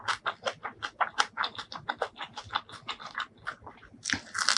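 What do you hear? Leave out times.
Close-miked chewing of crisp raw green vegetable stems.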